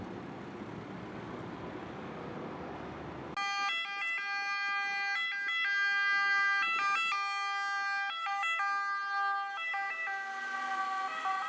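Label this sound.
ambulance siren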